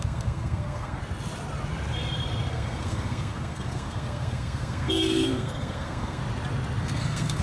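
Steady low rumble of street traffic, with short horn toots about one and a half seconds in and again about four and a half seconds in.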